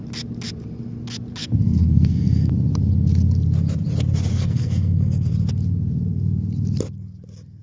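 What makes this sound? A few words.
spray bottle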